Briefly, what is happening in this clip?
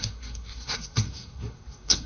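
Washi tape being handled and torn by hand: faint scattered rustles and small clicks, with several short scratchy tearing sounds.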